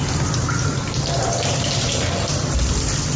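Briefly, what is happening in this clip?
Handheld toilet bidet sprayer hissing as it sprays water onto a person and her dress, with water splashing onto the tiled floor.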